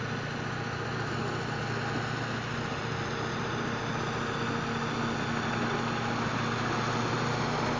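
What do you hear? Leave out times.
Engine of a tracked all-terrain carrier running steadily under load as it tows an SUV through a river, with water churning around its tracks. It gets gradually louder as the vehicle comes closer.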